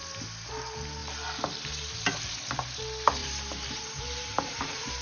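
Sliced onions and chopped tomato sizzling in hot oil as they are sautéed. A spatula scrapes and clicks against the pan several times while stirring.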